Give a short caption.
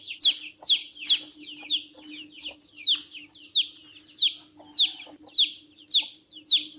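Domestic chicken chick peeping loudly and insistently.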